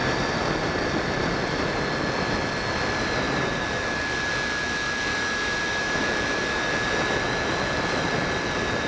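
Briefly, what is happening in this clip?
Onboard sound of an Easystar 2 electric RC motor glider in flight: a steady rush of propeller and airflow noise with a thin high motor whine that wavers slightly in pitch.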